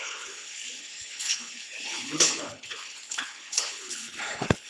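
Tomatoes and green chillies frying in a pan, a steady sizzle as they are stirred, with a few sharp metal clinks of utensil against pan. Two louder ringing metal clinks come close together near the end.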